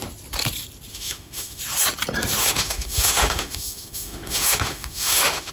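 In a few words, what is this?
card pack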